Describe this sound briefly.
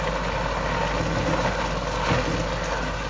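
Minced meat (keema) sizzling in a pan as a wooden spoon stirs it, with a few light knocks of the spoon against the pan.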